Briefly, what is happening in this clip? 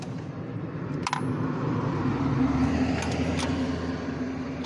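A passing motor vehicle.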